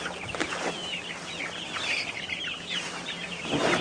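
A flock of young chickens peeping steadily, many short high chirps overlapping, a number of them falling in pitch. A louder brief rustle comes near the end.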